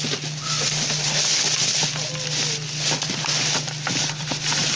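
Dry straw thatch rustling and scraping as a hand and rifle probe the eaves of a thatched hut roof, with scattered clicks of equipment and a steady low hum in the recording.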